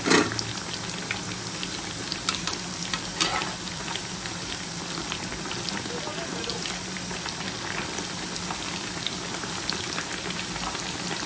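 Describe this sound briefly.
Meat kebab patties shallow-frying in hot oil, a steady bubbling sizzle.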